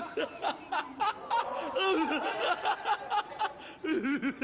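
Several people laughing hard in rapid, choppy bursts of chuckling, with excited voices mixed in.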